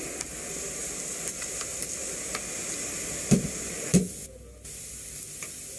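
Steady hiss of background noise with two dull knocks about half a second apart in the middle: wooden crutches tapping on the floor. The hiss drops out briefly just after the knocks.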